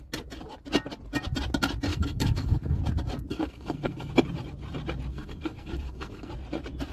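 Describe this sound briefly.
Long metal spatula scraping and stirring around the inside of a steel kadhai of thick, reducing milk.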